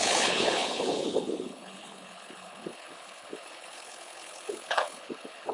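Diesel engine of a Swaraj 843 XM tractor stuck in deep mud, loud under throttle for about two seconds and then settling to a steady lower running sound, with a few short knocks.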